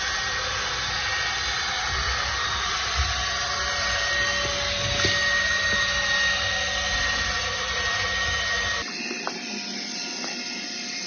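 Motor of a battery-powered DeWalt dual-cartridge dispensing gun running steadily with a faint whine as it pushes thick polyurea joint filler out through the mixing tip into a floor joint. It stops about nine seconds in, and a few small clicks follow.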